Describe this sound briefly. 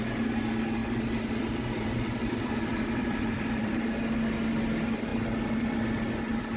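Bomag BW213 D-5 single-drum roller's diesel engine idling steadily.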